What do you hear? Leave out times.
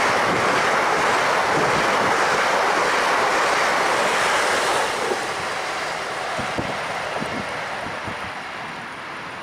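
Two coupled PKP Intercity ED161 Dart electric multiple units passing through the station at speed.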